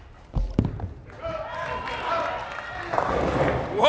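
Bowling ball landing on the lane with a thud about half a second in, then rolling down the wooden lane, with voices murmuring in the background.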